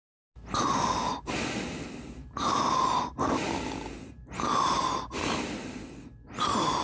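A sleeping boy snoring through an open mouth. After about a second of silence come four slow breaths, about two seconds apart, each a louder inhale followed by a softer, fading exhale.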